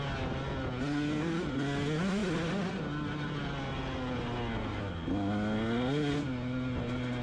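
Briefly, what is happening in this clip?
KTM dirt bike engine under way, its pitch rising and falling again and again as the throttle is opened and closed through the gears.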